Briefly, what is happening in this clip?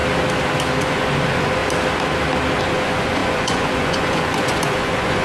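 Irregular light ticks and clicks from a screwdriver-type voltage tester's probe tip being held and moved in a power-strip socket, over a faint steady hum.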